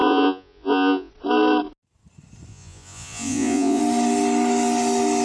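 Three short blasts of a multi-note ship's whistle, then an abrupt cut to a rising hiss of steam and one long, steady blast of the steamship Segwun's chime steam whistle, several notes sounding together as a chord.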